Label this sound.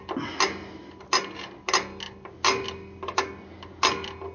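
brake adjuster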